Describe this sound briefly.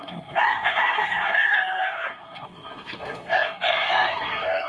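Roosters crowing.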